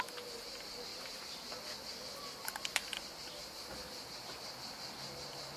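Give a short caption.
Steady high-pitched drone of insects, with a few sharp clicks scattered through it.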